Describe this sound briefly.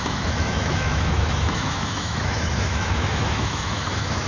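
Double-stack intermodal freight cars rolling past, their steel wheels rumbling and clattering steadily on the rails.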